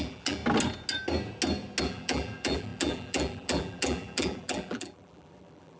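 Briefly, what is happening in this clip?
Wrench turning out a rear brake caliper slide pin bolt on a 2004 Suzuki Forenza.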